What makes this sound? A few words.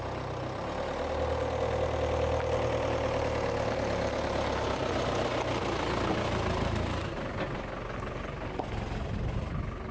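van engine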